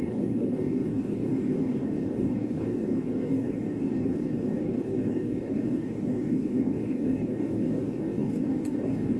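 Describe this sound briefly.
Steady cabin rumble of an MD-83 airliner's aft-mounted Pratt & Whitney JT8D turbofans at low taxi thrust, heard from a window seat right beside the engine, with a faint steady whine above the rumble.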